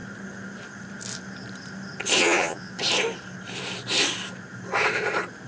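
A man making a run of sudden, explosive breathy bursts through hands cupped over his nose and mouth, like stifled sneezes, about five in a row with the loudest about two seconds in. A faint steady hum lies underneath.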